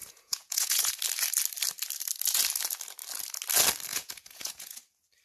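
Foil trading-card booster pack being torn open, the thin foil wrapper crinkling and crackling in quick bursts, with the loudest rip about three and a half seconds in.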